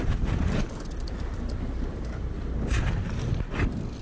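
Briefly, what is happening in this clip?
Fishing boat at sea.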